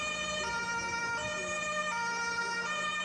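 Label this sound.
siren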